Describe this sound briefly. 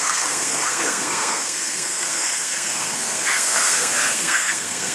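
Pressure washer spraying: a steady, loud hiss of the water jet striking the car, with a few brief louder spatters as the spray moves.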